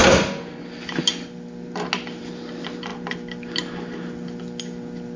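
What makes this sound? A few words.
wrench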